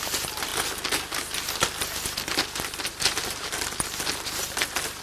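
Dry split reed strips rustling and clicking irregularly as hands plait them into a mat.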